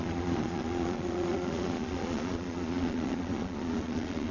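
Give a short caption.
Car engine heard from inside the cabin, driven hard around a race circuit. The revs climb in long pulls and drop back at gear changes and lifts, over steady road and wind noise.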